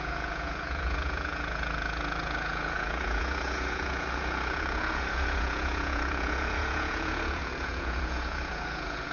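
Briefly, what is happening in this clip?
Onboard sound of a racing go-kart's engine running hard through a lap, its pitch rising and falling as the driver accelerates and lifts off for corners.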